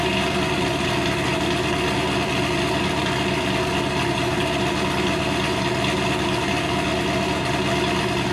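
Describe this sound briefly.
Supercharged 427 cubic-inch V8 of a 2006 Pontiac GTO, fitted with a TVS2650 supercharger, idling steadily on cold-start warm-up, heard from behind at its dual exhaust tips.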